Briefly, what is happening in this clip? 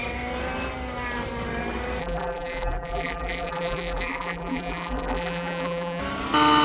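RC helicopter running in flight, a steady pitched drone of engine and rotor.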